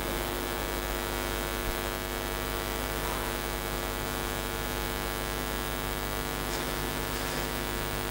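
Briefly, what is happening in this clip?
Steady electrical mains hum from the sound system in an otherwise silent church.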